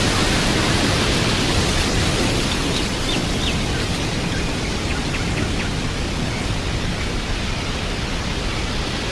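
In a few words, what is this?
wind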